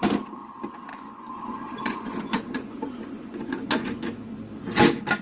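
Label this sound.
knocking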